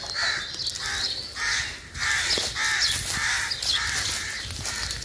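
Crows cawing, a long run of harsh caws a few each second.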